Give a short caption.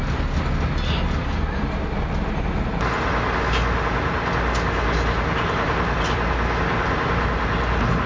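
A small passenger ferry's engine runs steadily under way, heard from inside the cabin as a loud, even drone.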